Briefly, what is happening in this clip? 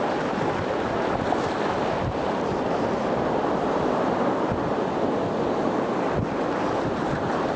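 Sea surf washing in over rocks and seaweed, a steady rushing of broken water and foam, with wind rumbling on the microphone now and then.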